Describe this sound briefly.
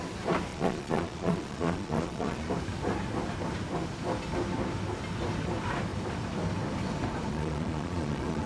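Two small steam tank engines pulling a goods train away.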